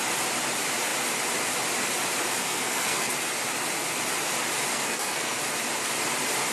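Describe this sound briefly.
EMS-UT70 automatic express mail envelope forming machine running and turning out envelopes: a loud, steady mechanical noise with a faint hum of steady tones underneath.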